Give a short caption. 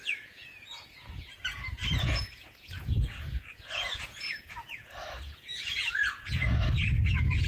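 Indian ringneck parakeets chattering: quick runs of short, high chirping calls, nearly continuous. Low rumbles come through a few times.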